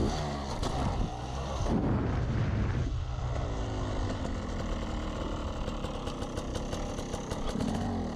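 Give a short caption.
Off-road vehicle engine running under changing throttle on a dirt trail, its pitch rising and falling.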